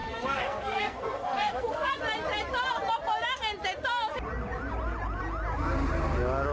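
Several people's raised voices. About four and a half seconds in, an emergency vehicle siren starts, going in quick repeated rising wails over a low engine rumble, with voices still over it.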